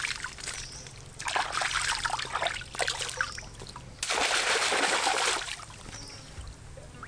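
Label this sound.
water splashing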